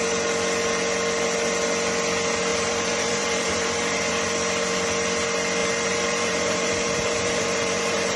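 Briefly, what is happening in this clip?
Steady, unchanging machine drone with a constant hum, like a motor running continuously.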